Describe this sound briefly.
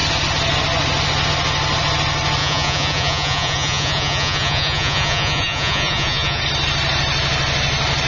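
Vertical band sawmill running steadily, with a constant low hum, as a long mahogany log is pushed through the blade.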